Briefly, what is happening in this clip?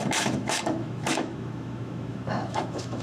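Hand ratchet with a socket extension clicking in quick, even runs as bolts are snugged up, stopping and starting several times.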